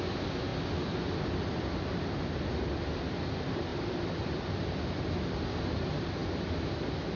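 Montreal Metro MR-73 rubber-tyred train running at speed through a tunnel, heard from inside the car: a steady loud rush of running noise with a low hum underneath.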